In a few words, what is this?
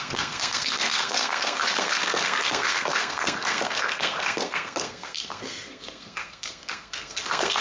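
applause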